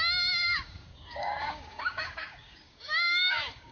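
Young girls squealing in play: a long, high-pitched squeal at the start and another about three seconds in, with shorter vocal sounds between.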